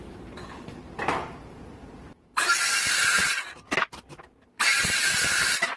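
Circular saw cutting through old wooden fence boards. It comes in three short bursts of a second or so each, starting and stopping abruptly, the first about two and a half seconds in.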